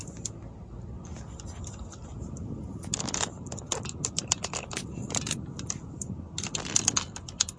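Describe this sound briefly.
Road and engine noise inside a moving car's cabin, with scattered light clicks and rattles.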